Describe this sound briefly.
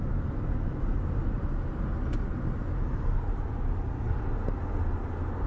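A car driving at a steady pace, its engine and road noise a continuous low drone heard from inside the cabin.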